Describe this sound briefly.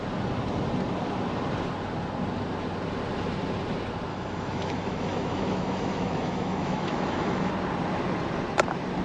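Pickup truck driving on a paved road, heard from inside the cab: steady engine and tyre road noise with a low hum.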